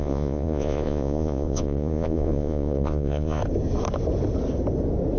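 Loud, steady low rumble of wind buffeting the microphone on a small boat at sea, with a few light clicks and taps scattered through it.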